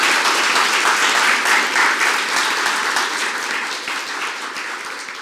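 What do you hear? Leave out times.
Audience applauding.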